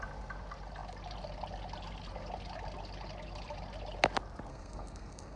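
Water trickling, over a low steady hum, with two sharp clicks close together about three and a half seconds in.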